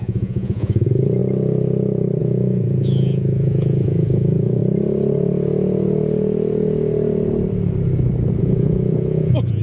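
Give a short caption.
Small motorcycle engine running while riding, heard from the saddle.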